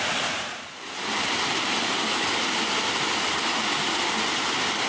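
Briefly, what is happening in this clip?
Waterfall cascading over rock ledges into a pool: a steady rushing of falling water.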